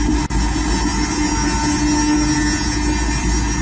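Steady low electrical hum in the recording, with one faint click about half a second in.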